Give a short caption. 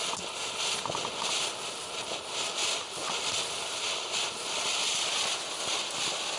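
Weco Luftikus firework fountain burning: a rushing hiss of sparks that swells and fades in surges, with scattered crackling pops.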